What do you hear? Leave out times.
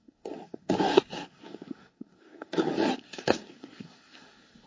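Kitchen knife cutting a red onion against a plastic bowl lid.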